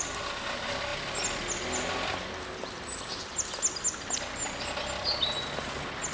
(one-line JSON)
{"title": "проспект Ломоносова, Костянтинівка, Донецька область, Украина - Пение птиц", "date": "2019-03-25 07:41:00", "description": "Пение птиц, шум улицы, звук шин", "latitude": "48.52", "longitude": "37.68", "altitude": "117", "timezone": "Europe/Kiev"}